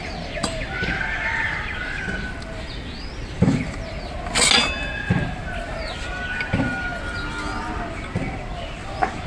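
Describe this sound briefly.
Chickens clucking with other birds calling in the background, many short calls throughout.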